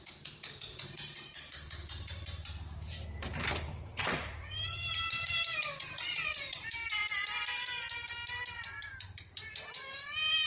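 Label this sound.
cat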